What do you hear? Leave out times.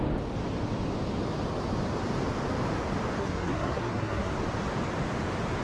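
Wind rushing over the microphone of a camera riding on a moving electric bike.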